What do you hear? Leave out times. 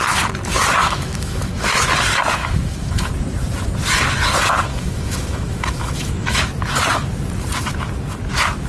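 Hand mixing and squeezing a crumbly bait mix in an aluminium plate: irregular crunching, scraping strokes of the fingers against the metal.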